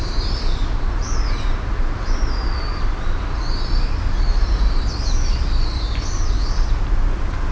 tea house, Shoseien, Kyoto - still
gardens sonority
tea house above still water
red pail, full of rain
it will start again soon enough
Kyōto-fu, Japan, 31 October 2014